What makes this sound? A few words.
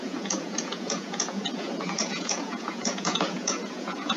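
stylus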